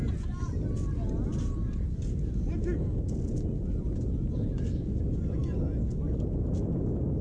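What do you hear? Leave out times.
Steady low rumble of wind buffeting the camera microphone, under distant voices and shouts from players and spectators.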